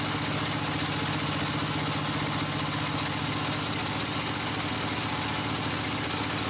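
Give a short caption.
Band sawmill running steadily while sawing a teak log: a constant machine drone with a low, even hum that does not change.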